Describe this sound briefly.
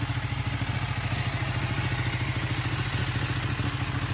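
Ducati 1199 Panigale's 1198 cc Superquadro V-twin idling steadily, a rapid even beat of firing pulses.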